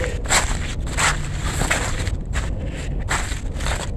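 Soft footsteps of a person walking over mud, fallen leaves and dry grass, an uneven series of light crunches.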